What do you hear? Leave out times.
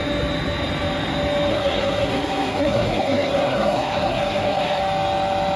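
London Northwestern Railway electric multiple unit moving slowly alongside the platform, its traction equipment giving a steady whine of two held tones over the rumble of the train.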